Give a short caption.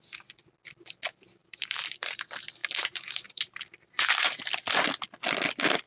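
Foil trading-card pack being torn open and crinkled by hand.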